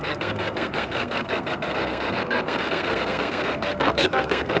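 SB7 spirit box radio scanning through stations: a steady hiss of radio static chopped about seven or eight times a second as it sweeps, with brief snatches of broadcast sound near the end.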